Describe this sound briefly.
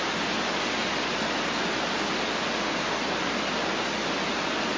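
Rain falling as a steady, even hiss.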